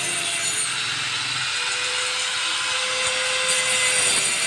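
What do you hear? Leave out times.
Handheld electric power tool cutting the edge of a wooden speaker-box panel: a continuous motor whine that sags and recovers in pitch as the cutter bites, over a gritty cutting noise.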